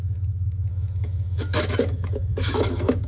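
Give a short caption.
Heavy steel parts of a ZF 8HP automatic transmission being handled during its rebuild: scattered clinks and scrapes.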